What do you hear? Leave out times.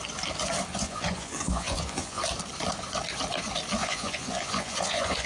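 Wire whisk beating pancake batter in a stainless steel bowl: faint, quick, irregular clicks and scrapes of the wires against the metal.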